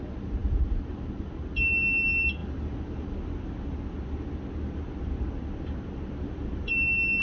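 Low-water alarm of a Mudeela self-watering plant pot beeping twice, each a single high-pitched beep under a second long, about five seconds apart. It sounds because the water reservoir is empty.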